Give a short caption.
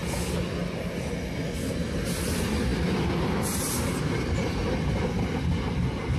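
NJ Transit bilevel commuter cars rolling past close by.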